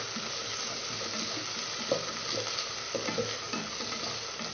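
Onions with pounded ginger, garlic and green chilli frying in hot ghee with a steady sizzle, while a wooden spatula stirs and scrapes them around the pot in short, irregular strokes.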